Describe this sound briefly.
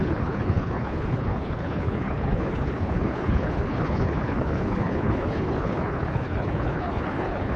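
Sea surf washing onto a beach: a steady, continuous rush of breaking waves. A few faint, short high chirps come through it now and then.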